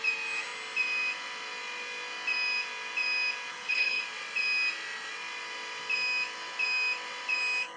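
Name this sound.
reversing beeper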